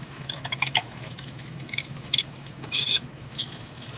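Small scissors snipping paper, cutting closely around a stamped pumpkin shape: a string of faint, irregular snips.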